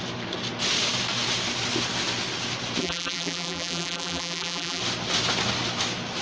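Paper and plastic rustling and crinkling as items are handled and rummaged through, with a few light knocks, over a faint steady low hum.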